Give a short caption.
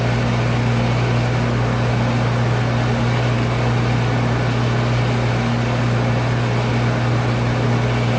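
RB800 commercial tray and utensil washer running a wash cycle with its door shut: a steady, unchanging motor hum under an even rush of water spraying from the rotating wash arms.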